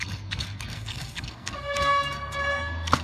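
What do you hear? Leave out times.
Wooden pestle pounding and grinding dried shrimp and peanuts in a stone mortar.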